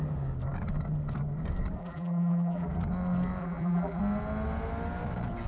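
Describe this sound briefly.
Turbocharged 2.2-litre stroker flat-four of a 1999 Subaru Impreza GC8, with equal-length stainless headers and a 76 mm exhaust, heard from inside the cabin while it is driven hard.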